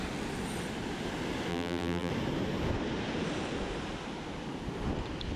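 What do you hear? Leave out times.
Ocean surf breaking and washing up the sand around the angler's feet, with wind buffeting the microphone.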